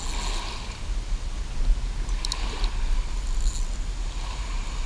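Water lapping at a lakeshore under a steady low rumble, with a few quick high clicks about two and a half seconds in.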